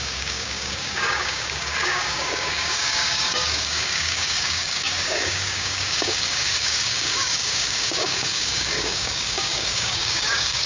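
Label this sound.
frying pan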